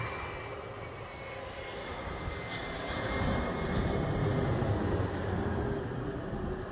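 Jet engines of a twin-engine regional jet on final approach with gear down, passing low overhead: a steady engine whine whose pitch sinks slightly, growing louder with higher whine tones about two and a half seconds in as the jet comes over, then easing near the end.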